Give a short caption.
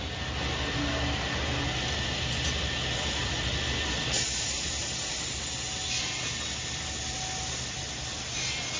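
Woodmaster square-bracket cutting and drilling machine running.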